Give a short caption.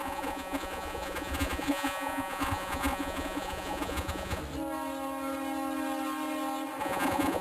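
Freight train's locomotive air horn sounding a chord of several tones in three long blasts for a grade crossing, the last blast the loudest.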